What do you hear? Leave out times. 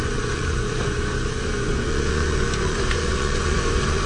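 Stels Guepard 850 ATV engine running under load over rough ground, its pitch rising and falling with the throttle.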